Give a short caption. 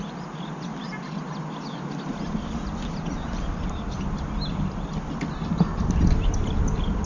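Outdoor marsh ambience.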